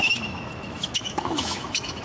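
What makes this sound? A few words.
tennis rally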